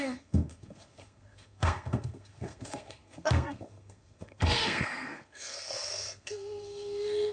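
Knocks and clanks of building work: a short falling tone at the start, then four sharp hits about a second or so apart, each ringing briefly, and a short steady hum near the end.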